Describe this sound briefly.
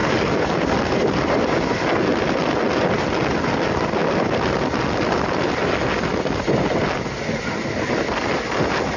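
UH-60 Black Hawk twin-turbine helicopter hovering during a winch hoist, its rotors and engines running steadily.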